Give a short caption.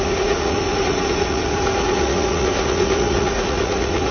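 Stainless steel coriander grinding mill running steadily with a constant hum as coriander seeds feed down from its hopper into the grinding chamber.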